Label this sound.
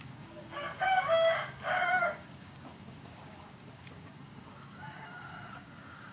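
rooster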